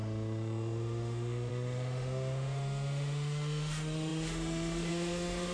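A Mazda RX-7's big single-turbo rotary engine, heard from inside the cabin, pulling steadily through one gear, its note climbing slowly and evenly.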